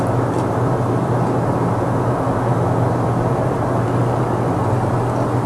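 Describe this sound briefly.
Steady low hum and rumble inside an enclosed Ferris wheel gondola.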